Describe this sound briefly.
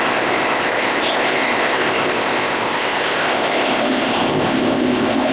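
Old EMU local train running past at speed.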